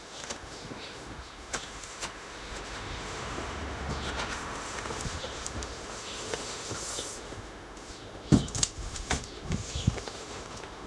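A cardboard box being opened and unpacked by hand: flaps folding back and packaging rustling for several seconds, with scattered clicks, then a few sharp knocks and bumps about eight and a half seconds in as a fabric tote bag is lifted out.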